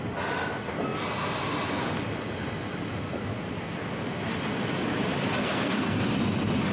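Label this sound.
freight train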